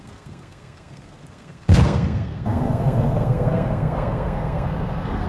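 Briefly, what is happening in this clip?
A steady rushing noise like rain, with low rumbles that swell and fade several times.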